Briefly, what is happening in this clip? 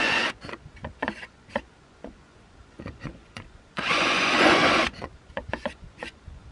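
Cordless drill driving a titanium-coated HSS step drill bit through laminate board, in several short runs with pauses between.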